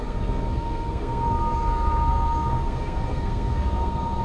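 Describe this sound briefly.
Small helicopter's engine and rotors running.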